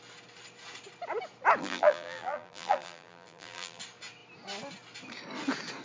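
A dog yipping and barking while bounced on a trampoline: a quick run of high yips about one and a half seconds in, then lower, shorter barks near the end, over repeated thuds of the trampoline mat.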